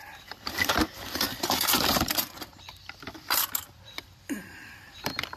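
Rummaging through a plastic gear box: loose items click, rattle and knock against each other and the box in irregular bursts, busiest around the first two seconds, with a sharper knock past the middle.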